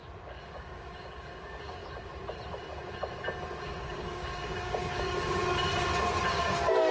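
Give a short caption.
Iowa Interstate freight train approaching and passing, its diesel locomotives' horn sounding and growing louder as they near.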